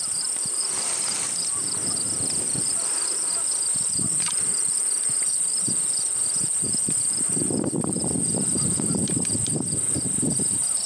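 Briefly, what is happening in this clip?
Steady chorus of crickets and other insects in prairie grass.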